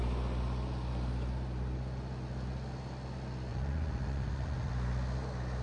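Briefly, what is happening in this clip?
Old crawler bulldozer's engine running steadily as the machine plows through deep snow, growing a little louder as it comes closer.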